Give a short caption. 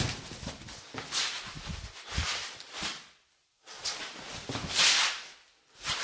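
A door being shoved and banged open.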